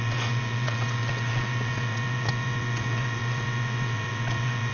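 Steady electrical mains hum with a few faint light ticks.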